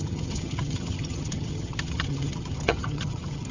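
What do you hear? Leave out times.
Fish fillets frying in oil in a small stainless steel skillet on a camp stove.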